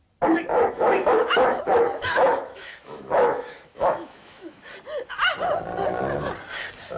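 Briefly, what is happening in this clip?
A dog barking.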